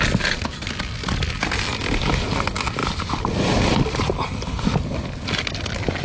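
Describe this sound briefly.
Hands scooping and shifting loose landscape gravel and rocks: stones crunching, scraping and clicking against each other in irregular bursts.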